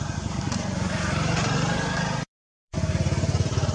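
A motor engine running with a fast pulsing beat. The sound cuts out completely for about half a second midway, then resumes.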